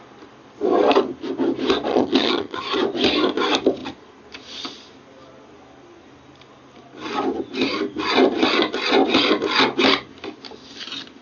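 Pen scratching across pattern paper as lines are drawn along a ruler, in two bursts of quick strokes, each about three seconds long.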